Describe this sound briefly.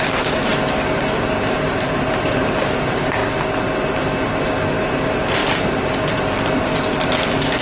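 Cake-mix packets rustling and crinkling as they are shaken out over mixing bowls.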